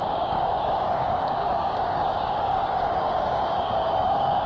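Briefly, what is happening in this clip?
A large arena crowd cheering and applauding in a steady roar, heard on a dull-sounding audience recording.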